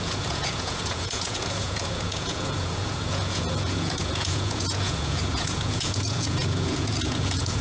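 Knitting needles clicking and tapping lightly at irregular moments as stitches are worked, over a low steady hum.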